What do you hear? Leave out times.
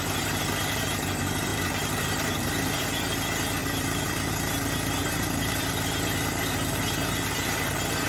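Truck-mounted borewell drilling rig running steadily while drilling: engine and air compressor with a rapid low knocking, and compressed air blasting rock dust out of the borehole.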